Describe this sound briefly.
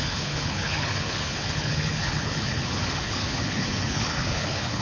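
Steady low rumble.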